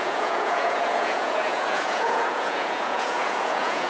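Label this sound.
dog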